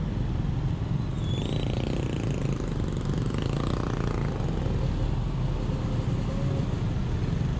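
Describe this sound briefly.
Motorcycle engine running at low speed while riding slowly through congested traffic, with the steady rumble of surrounding cars and other vehicles.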